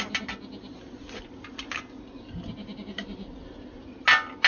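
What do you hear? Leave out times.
Hammer striking a steel shovel blade.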